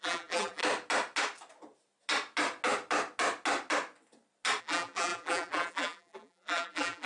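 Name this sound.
mallet and gouge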